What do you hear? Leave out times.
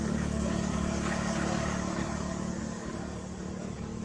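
A motor vehicle's engine running as it passes by.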